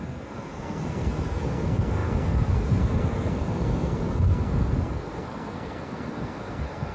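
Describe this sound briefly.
Pacific Ocean surf breaking and washing up a sandy beach in two loud swells.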